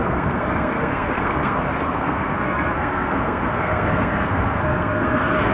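Embraer E175 twin-jet landing, its CF34 turbofan engines running at low power with a steady whine over a broad rush of jet noise.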